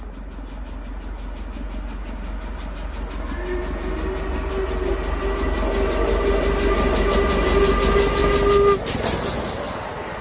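LMS Princess Coronation Pacific steam locomotive 6233 Duchess of Sutherland approaching at speed, its noise growing. About three seconds in, it sounds one long, steady whistle of about five seconds, which cuts off sharply as the engine passes. The coaches then run by.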